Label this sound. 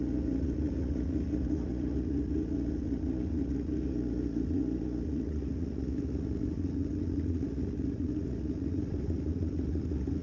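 motorcycle engine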